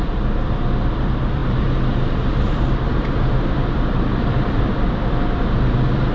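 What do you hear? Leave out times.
Steady noise of an automatic car wash tunnel, with water spraying and wash equipment running under a constant low hum.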